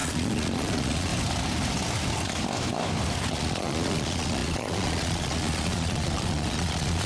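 Many V-twin cruiser motorcycles running together, a loud, steady, dense engine rumble.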